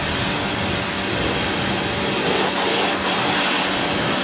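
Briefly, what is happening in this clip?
Pressure washer running with a steady hum under the hiss of its water jet as it sprays down the front grille and tyres of a side-by-side UTV.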